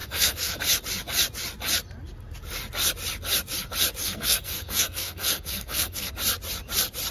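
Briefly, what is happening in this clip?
Hand pruning saw cutting through a thick live branch of a Celtis australis (nettle tree) bonsai in quick, even back-and-forth strokes.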